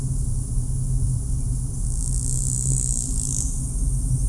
Fayette County, TX, USA - Inside Solis Ranch Pipe
Recorded inside an exposed segment of metal pipe on a Maranatz PMD661 and a pair of DPA 4060s.
Giddings, TX, USA, 6 September 2015, 13:36